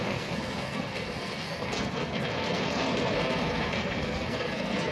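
Komatsu PC25-1 mini excavator running and travelling on its rubber tracks: steady diesel engine and a dense mechanical clatter, with a sharp knock about two seconds in and another near the end.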